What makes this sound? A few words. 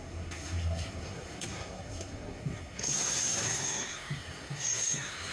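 angle grinder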